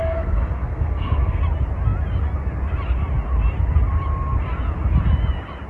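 A flock of waterbirds on the lake, many short calls overlapping, over a steady low rumble. The calls ease off near the end.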